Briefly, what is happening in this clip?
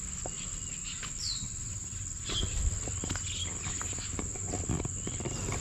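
Steady high-pitched insect drone with scattered short bird chirps above a low rumble.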